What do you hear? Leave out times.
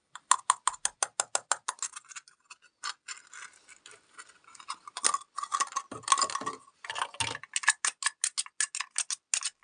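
A plastic toy knife tapping and clicking on a plastic cutting board and toy fruit in quick runs of taps, with scraping and light knocks as the plastic fruit pieces are pulled apart and set down on a plastic plate.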